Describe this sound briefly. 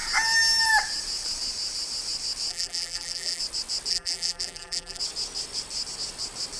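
A steady, fast-pulsing chorus of crickets chirping.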